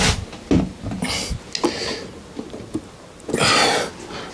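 Light metal clicks and knocks from a lawn mower's variator pulley assembly being worked by hand, with a dull thump at the start and a couple of short hissing noises. The assembly is seized and will not move.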